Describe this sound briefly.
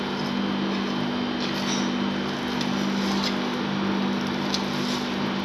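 Small knife cutting through soft cooked wheat-flour rolls on a paper plate: a few faint clicks and scrapes, over a steady low hum.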